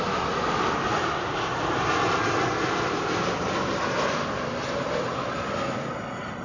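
Twin-engine jet airliner passing low overhead, its engines a loud, steady noise that starts to fade about five and a half seconds in as it moves away.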